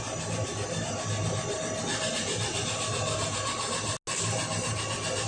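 Trotec Speedy 360 laser engraver raster-engraving: the laser head's carriage sweeps back and forth in a repeating whir over a steady machine hum. The sound drops out for an instant a little past three and a half seconds in.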